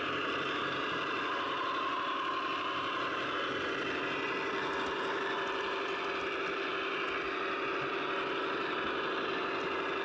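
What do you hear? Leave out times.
Sound system of Broadway Limited Imports HO-scale GE AC6000CW model locomotives playing the steady running of sixteen-cylinder turbo diesels.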